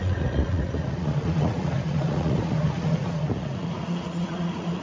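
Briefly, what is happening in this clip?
Heavy workshop machinery running steadily, a dense mechanical din.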